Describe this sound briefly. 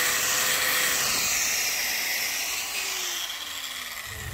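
Electric angle grinder running an abrasive disc over a steel axe head: a steady motor whine with a rough hiss of grinding, its pitch stepping down a little now and then.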